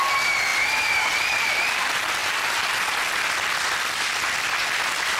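Studio audience applauding steadily after the guest's name is announced, with one person's high, wavering whoop or whistle over the clapping in the first two seconds.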